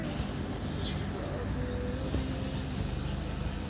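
Steady, even background noise with faint voices in the distance.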